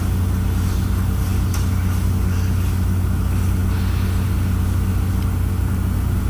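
Steady low hum: the background drone of a large aircraft hangar, with one faint click about one and a half seconds in.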